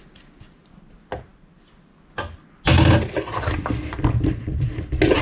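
Metal spoon stirring seasoned cauliflower florets in a bowl, scraping and clinking irregularly, starting about two and a half seconds in after a quiet stretch with a couple of light taps.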